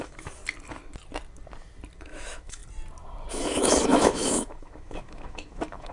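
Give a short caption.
Close-miked eating of malatang: wet chewing with many small mouth clicks, broken by four slurps of noodles and broth.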